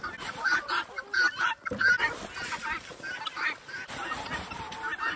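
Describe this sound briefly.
A flock of laying hens squawking and clucking, many short overlapping calls, as they crowd around feed buckets at feeding time.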